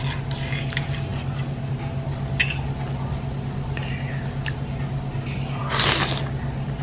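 Metal fork and spoon clicking and scraping against a ceramic bowl of noodles and meatballs: a few light, scattered clinks, over a steady low hum. A brief louder rush of noise comes near the end as a forkful of noodles goes into the mouth.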